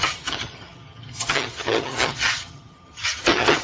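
Light clicks and clatter of plastic CD cases being handled and sorted through in a box, in quick irregular runs, with a faint low hum under the middle.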